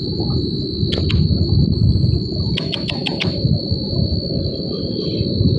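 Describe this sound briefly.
Crickets chirring in a steady, continuous high trill.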